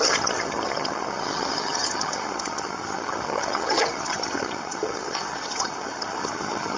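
Kayak paddle strokes in calm water: a few soft splashes and drips from the blade over a steady hiss of moving water.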